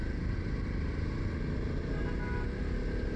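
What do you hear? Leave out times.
KTM motorcycle running at low speed in stop-and-go traffic, heard from the rider's own bike with a dense, steady low rumble of engine and wind on the camera microphone.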